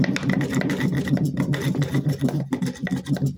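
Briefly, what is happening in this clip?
Fire roll: a wooden hand board rolling a tinder roll back and forth against a plywood tabletop, a rubbing friction sound. First a few slow separate strokes.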